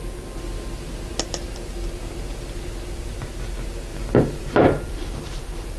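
Two sharp knocks about half a second apart, a little past the middle, the second with a short ring, from baking utensils being handled: a glass cup, a fine mesh sieve and a glass mixing bowl. A couple of faint light clicks come before them.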